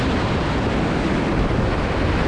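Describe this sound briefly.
Whitewater rapid rushing and crashing around a kayak, heard close up from a camera on the boat: a loud, steady churn of foaming water, with spray and water washing over the bow and onto the microphone.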